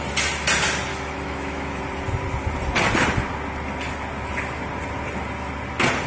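Double-chamber vacuum packaging machine running with a steady hum, broken by sharp knocks and clunks in three pairs as the lid and packs are handled.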